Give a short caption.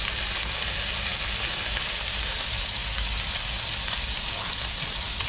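Trout fillets sizzling in olive oil and butter in a cast-iron skillet over high heat: a steady frying hiss.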